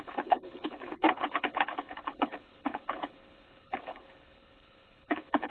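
Computer keyboard keys clicking faintly in quick, irregular runs as shell commands are typed, with a pause of about a second before a last short run near the end.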